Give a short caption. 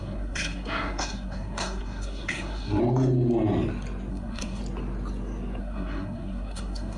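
Two people eating instant noodles with forks: close chewing and slurping, with small clicks and scrapes of forks on the plates, over a steady low electrical hum.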